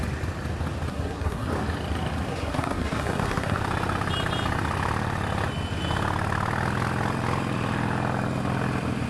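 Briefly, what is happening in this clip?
Harley-Davidson Iron 883's air-cooled 883 cc V-twin engine running while riding, its note rising and falling with the throttle, over a steady rush of wind and road noise.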